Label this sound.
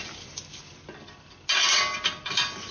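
bolts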